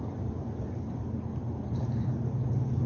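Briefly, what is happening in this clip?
Water bubbling in a small pond from an aerator, over a steady low hum.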